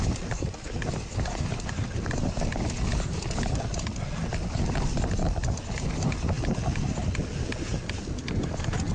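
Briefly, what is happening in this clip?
YT Jeffsy full-suspension mountain bike ridden fast over woodland dirt singletrack: tyres rumbling on the ground with a constant irregular rattle and knocking of the bike over roots and bumps.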